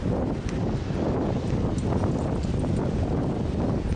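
Wind buffeting the camera's microphone: a steady, loud low rumble that rises and falls.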